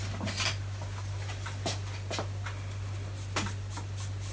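About four soft clicks and taps from a knife and wooden spoon being handled over a metal baking tray while the knife scores soft bread dough, over a steady low hum.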